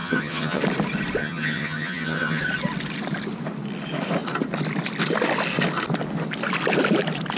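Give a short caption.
Water splashing as a hooked speckled trout thrashes at the surface while being reeled in.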